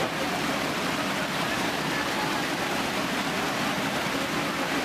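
Muddy flash-flood water rushing steadily, with the diesel engine of a JCB backhoe loader running underneath.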